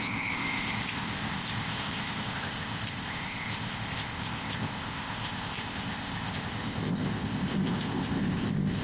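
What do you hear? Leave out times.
Steady rain falling, with scattered sharp drips and a faint steady hum beneath.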